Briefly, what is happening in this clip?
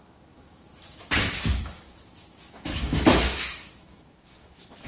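A Basenji puppy's paws thumping and scrabbling against a plywood board as it jumps at it: two short bursts.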